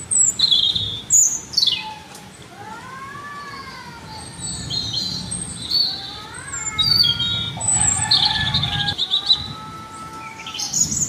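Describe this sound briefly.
Birds chirping and calling: scattered short high chirps and several lower arching whistled notes, over a faint steady background hum.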